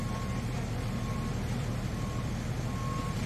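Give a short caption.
Steady low drone of a 2009 NABI 40-LFW hybrid bus's Cummins ISB 6.7L diesel and drivetrain heard from inside the bus.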